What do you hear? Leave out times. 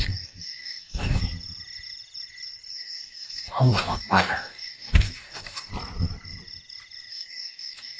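Night insects, crickets among them, chirping in a steady pulsing chorus of high tones.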